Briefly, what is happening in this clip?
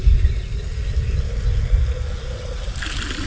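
Water splashing from a public drinking fountain's spout into a plastic bottle, in two spells.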